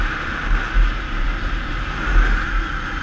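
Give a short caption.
Wind buffeting the microphone of a camera mounted on a moving motorcycle, with the motorcycle's engine and road noise running steadily underneath at cruising speed.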